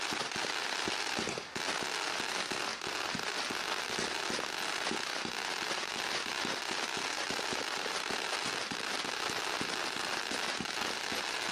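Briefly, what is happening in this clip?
A Fisherman Fireworks 'Rapid Fire' 500-gram zipper cake firing: a dense, nearly unbroken stream of rapid shots and crackling stars.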